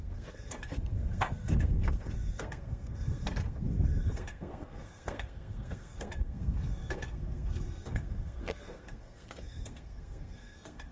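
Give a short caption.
Tripod aircraft jack being worked by hand under the nose of the aircraft.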